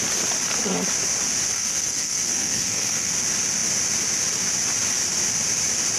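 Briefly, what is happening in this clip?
A steady high-pitched hiss fills the whole stretch.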